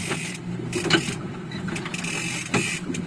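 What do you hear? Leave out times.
Fishing reel being cranked as a hooked kingfish is brought in, a mechanical whirring with a few sharp knocks.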